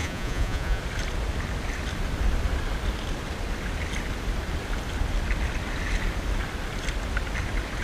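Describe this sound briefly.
Kayak paddled over calm water, with wind rumbling on the microphone.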